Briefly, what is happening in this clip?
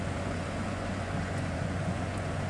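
Heavy truck engine idling steadily close by, a constant low drone, while cars roll slowly past.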